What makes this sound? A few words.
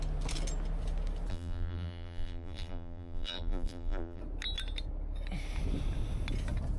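tow hooks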